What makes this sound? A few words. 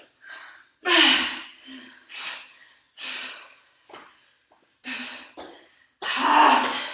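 breathing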